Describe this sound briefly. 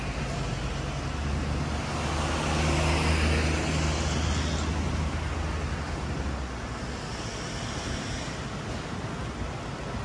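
Road traffic: a steady low engine drone.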